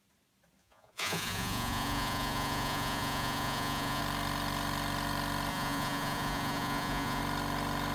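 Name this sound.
air compressor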